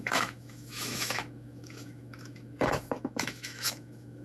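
Handling noise from a small plastic spray bottle being grabbed and moved about: a few sharp knocks and brief rustles, the loudest knock a little under three seconds in.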